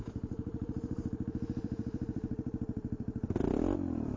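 Honda Navi 110's small single-cylinder four-stroke engine running through a Yoshimura RS2 exhaust with the silencer in. It idles with a fast, even chuff, then is revved once about three and a half seconds in: louder, the pitch rising and falling back.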